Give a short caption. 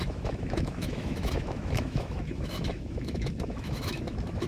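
Low, rumbling wind buffeting the microphone, with scattered small clicks and knocks throughout.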